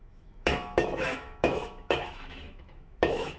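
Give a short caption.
Metal spatula scraping and clanking against a wok as stir-fried beef and tomato is scooped out onto a plate. The strokes come in three quick bursts of several strokes each, with pauses between.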